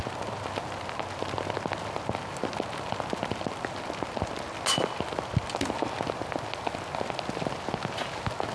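Rain falling, with raindrops ticking irregularly and closely on a surface near the microphone, and one sharper, brighter hit about four and a half seconds in.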